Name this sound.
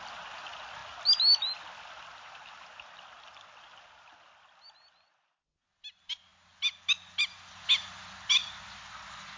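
bird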